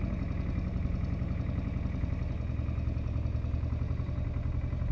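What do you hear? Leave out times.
Goldoni 933 RS/DT tractor's Lombardini 914 diesel engine running steadily.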